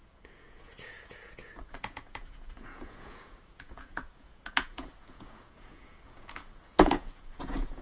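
Paintbrush and painting materials being handled at the work table: a scatter of light clicks, taps and scratches, with a louder knock about six and a half seconds in and another just before the end.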